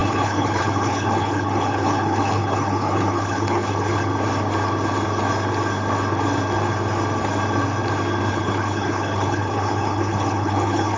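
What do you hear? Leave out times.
Electric meat grinder running steadily with a low hum, its auger forcing bars of soap through the grinding plate, with a gritty crumbling noise from the soap crumbs pouring out.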